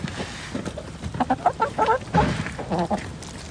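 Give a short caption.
A flock of hens clucking in short, scattered calls as they feed, with sharp clicks and taps among them.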